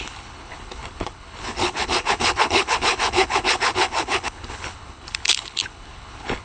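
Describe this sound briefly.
Hand saw cutting dead wood in quick back-and-forth strokes, in several spells with pauses between. About four sharp single cracks of wood come in between.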